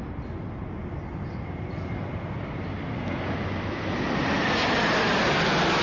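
Jet aircraft engine noise: a steady rumble with a high whine that slowly falls in pitch, growing louder and fuller about four and a half seconds in.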